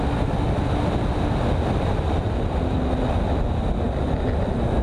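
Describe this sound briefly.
Audi R8 LMS GT3 race car's V10 engine running hard on a hot lap.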